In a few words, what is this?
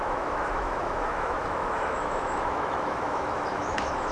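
golf shot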